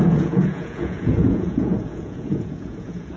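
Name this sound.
thunder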